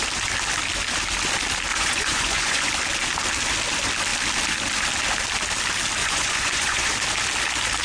Piazza Vittoria, Parabiago, fontana Piazza Vittoria
La fontana di P.zza della Vittoria col suo scrosciare di acqua sotto il faggio monumentale.